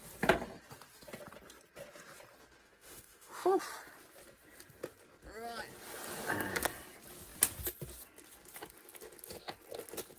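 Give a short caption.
Packaging being unwrapped by hand: tape and paper wrapping tearing and crinkling, with a few sharp knocks.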